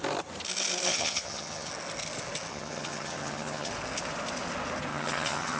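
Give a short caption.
Metro train noise while boarding.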